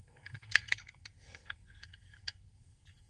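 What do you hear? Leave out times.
Scattered light clicks and taps at an irregular pace over a faint steady low hum.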